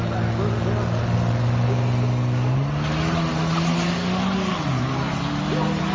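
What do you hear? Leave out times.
Two diesel pickup trucks at a drag strip start line, one a 2005 Dodge Ram 2500 with the 5.9 Cummins. Their engines run at held revs while staging, stepping up and down in pitch.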